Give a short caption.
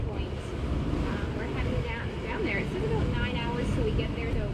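Steady wind on the microphone and the rush of waves and wake water past the hull of a sailboat under way in a choppy sea. A woman's voice talks faintly under it in places.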